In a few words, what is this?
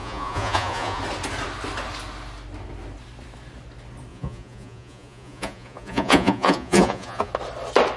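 gas range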